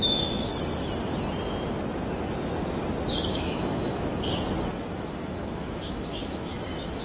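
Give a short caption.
Small birds chirping and trilling on and off, high and brief, over a steady low background noise.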